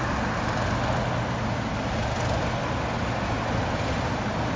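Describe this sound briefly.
Class 37 diesel locomotive's English Electric V12 engine running at a steady low note, with a steady wash of road traffic noise.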